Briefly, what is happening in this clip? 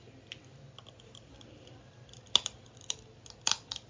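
Crab-leg shells being cracked by hand and bitten, with close-up eating mouth sounds.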